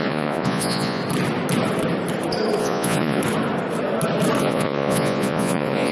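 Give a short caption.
Basketball being bounced and dribbled on a court during a game, with many sharp knocks over players' shouting and chatter and short high squeaks scattered throughout.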